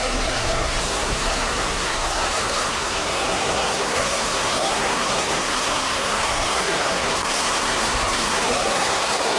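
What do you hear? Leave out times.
Water from a stone fountain splashing over its rocks into the basin, a steady rush that grows gradually louder, with people's voices chattering around it.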